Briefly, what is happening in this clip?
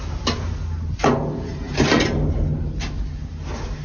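A metal scraper scraping and knocking against the galvanized steel of a feed bin, dragging the last of the feed along the trough in several separate strokes. A steady low hum runs underneath.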